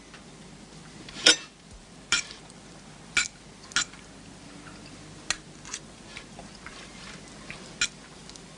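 Cutlery tapping and scraping on plates during a meal: several sharp, irregular clinks, the loudest about one and a half seconds in.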